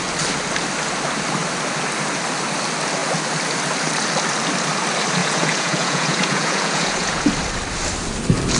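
Steady hiss of a shallow creek running over stones, with a few faint knocks near the end.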